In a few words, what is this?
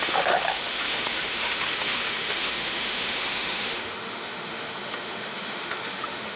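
dish washing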